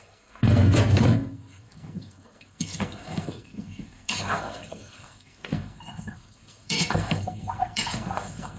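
A wooden spoon stirring diced eggplant cubes in a pot, with several clattering knocks and scrapes against the pot; a louder clatter about half a second in.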